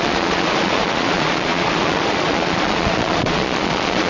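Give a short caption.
Steady, even hiss.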